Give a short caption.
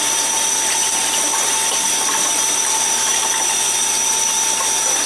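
Kitchen faucet running a stream of cool water over a boiled sweet potato in a plastic colander in a stainless steel sink.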